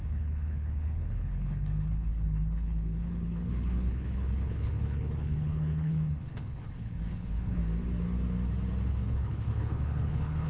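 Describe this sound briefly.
Semi truck's diesel engine accelerating up through several gears, heard from inside the cab. The engine's pitch climbs in a few pulls with short breaks between them, and a high whistle rises and falls with each pull.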